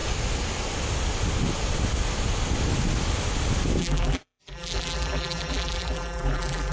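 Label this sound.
waterfall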